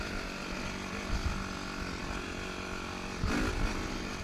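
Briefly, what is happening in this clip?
Dirt bike engines.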